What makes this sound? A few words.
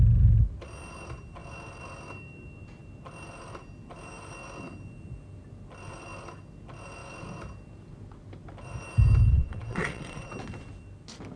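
telephone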